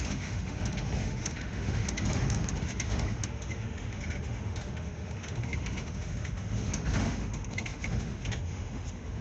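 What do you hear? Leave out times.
A vehicle travelling along a road.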